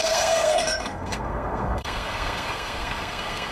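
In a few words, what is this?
band saw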